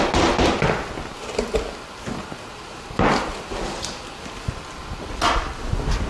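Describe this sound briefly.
Sharp knocks and taps of hard objects being handled.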